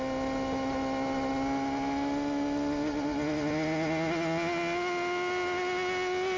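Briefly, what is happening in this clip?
Kawasaki ZX-10 inline-four sportbike engine pulling hard in fourth gear, its pitch climbing steadily as the bike accelerates.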